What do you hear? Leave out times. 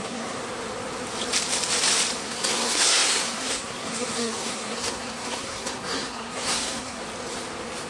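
A honeybee swarm buzzing as a steady drone.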